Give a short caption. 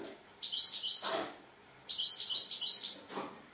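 Caged European goldfinch singing.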